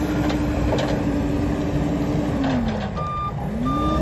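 Deutz diesel engine of a Genie GTH-5519 telehandler running steadily, its revs dropping about three seconds in and picking back up. The machine's reversing alarm gives two beeps near the end.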